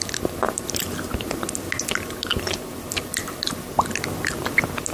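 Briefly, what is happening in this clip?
Close-miked ASMR mouth sounds.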